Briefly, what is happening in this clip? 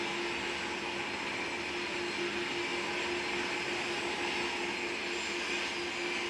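Jet airliner engines running steadily: a broad rush with a steady whine of several tones on top.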